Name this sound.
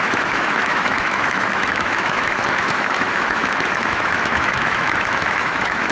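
applause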